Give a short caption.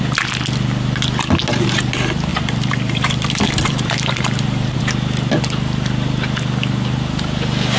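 A metal ladle serving fish soup from a pot into an enamel bowl: a string of sharp clinks of the ladle against the pot and bowl, with the soup splashing. A steady low hum runs underneath.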